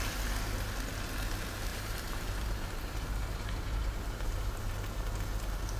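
Pig trotters in a soy-sauce braising liquid sizzling and bubbling in a pan over a gas burner: a steady, even crackle with a low hum underneath.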